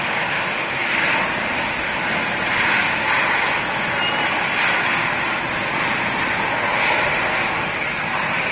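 Airliner jet engines running, a dense, steady rushing noise that swells right at the start and eases a little near the end.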